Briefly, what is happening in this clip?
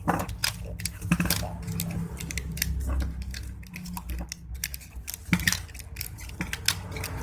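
Irregular small metallic clicks, taps and rattles from handling a motor armature while copper winding wire is laid by hand into its slots.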